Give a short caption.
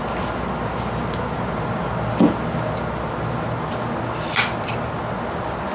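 Scissors snipping while trimming memory foam.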